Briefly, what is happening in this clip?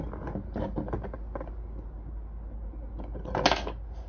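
Small metallic clicks and taps of machine screws, lock washers and ring terminals being handled and fitted onto the flange of a chassis-mount coax connector.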